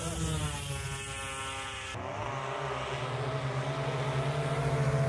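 Racing snowmobile engines at full throttle as two drag sleds run down the strip, their pitch falling as they pull away. About one and a half seconds in, the sound cuts abruptly to another steady, high-revving engine drone.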